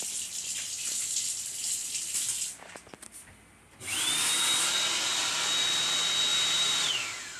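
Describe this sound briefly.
Commuter-railcar restroom sink unit: water runs from the sensor faucet.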